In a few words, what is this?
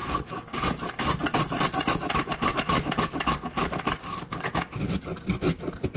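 grater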